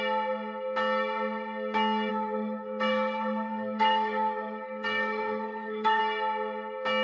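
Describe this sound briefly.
Church bell no. 3 ('Johannes d.T.'), one of three bells cast by the Otto foundry in 1951, rung alone by its electric ringing machine and heard close up inside the belfry.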